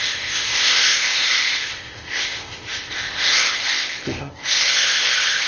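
HSP 94123 Flying Fish 1:10 4WD brushed electric drift car driving and sliding on a tile floor: a hissing rush of tyre and drivetrain noise in surges, dipping about two seconds in and cutting out briefly about four and a half seconds in.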